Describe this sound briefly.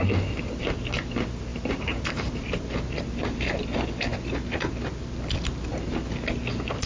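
Close-miked mouth sounds of a man chewing a lettuce wrap of braised sardine: soft, irregular wet smacks and clicks.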